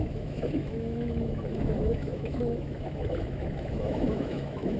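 Steady low rumble of wind and sea around a small drifting boat, with water sloshing against the hull.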